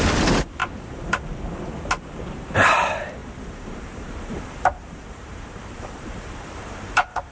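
A loud, even rushing noise cuts off abruptly under half a second in. Then a ballpoint pen makes a few scattered light clicks and taps at a table, with a brief wavering sound about two and a half seconds in.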